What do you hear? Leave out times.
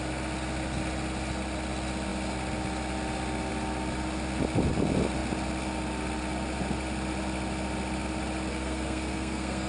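Compact tractor engine running steadily while the front loader bucket works the dirt.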